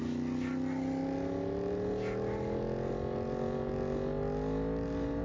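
Yamaha R1 sport bike's inline-four engine pulling under throttle, its pitch rising slowly and evenly through the revs.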